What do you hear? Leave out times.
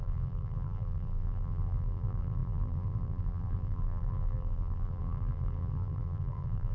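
Mariner 20 hp outboard motor running steadily under way, a constant low drone with no change in speed.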